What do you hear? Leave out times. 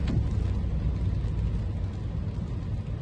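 Toyota Camry driving on rain-wet streets.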